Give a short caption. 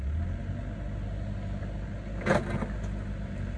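Doosan mini excavator's diesel engine running steadily under working load as the machine digs and swings.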